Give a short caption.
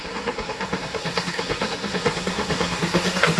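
A GWR steam tank locomotive approaching and passing while hauling a train of coaches.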